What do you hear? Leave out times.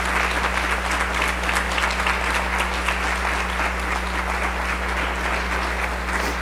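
Congregation applauding after a vocal solo.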